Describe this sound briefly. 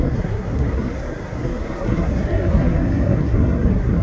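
Wind buffeting the microphone of a handlebar-mounted camera on a moving bicycle, mixed with tyre and road noise: a loud, steady low rumble that swells and falls.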